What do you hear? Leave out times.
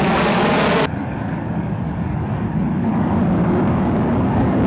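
Jet noise from a four-plane formation of F/A-18 Hornets flying overhead, their twin General Electric F404 turbofans making a loud, steady roar.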